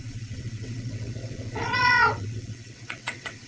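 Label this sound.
cat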